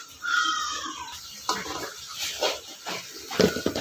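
A spatula scraping and knocking against a karai as fried potato wedges are turned in hot oil, in short irregular strokes. There is a brief falling tone about half a second in.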